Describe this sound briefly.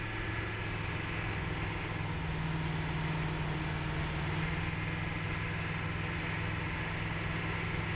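Vehicle engine and road noise heard from inside the cab while driving: a steady, loud low drone whose pitch shifts slightly now and then.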